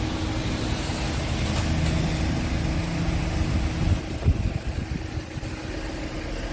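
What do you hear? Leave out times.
Scania S tractor unit's diesel engine idling steadily, with a low rumble and a steady hum.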